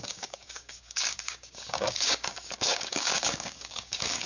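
The wrapper of a 2018 Topps Allen & Ginter baseball card pack being torn open and crinkled by hand: a run of sharp crackling rips and rustles, loudest in the middle.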